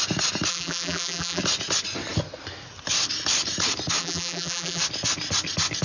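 A hand rubbing quickly back and forth over a small card of ceramic paper wet with metallic alcohol ink, making a rapid scratchy swishing of several strokes a second. There is a brief pause about two seconds in.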